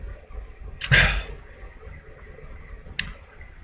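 A man sighs once, a short breathy exhale about a second in, in an otherwise near-silent small room; a faint click comes near the end.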